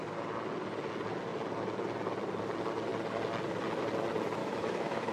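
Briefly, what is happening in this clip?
Marine One helicopter approaching to land, its rotor and engine noise growing steadily louder as it comes in and descends.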